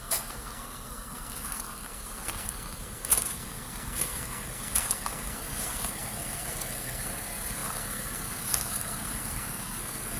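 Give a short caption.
A car engine idling steadily.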